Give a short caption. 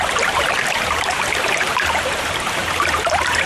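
Water trickling and babbling steadily and faintly, like a small stream.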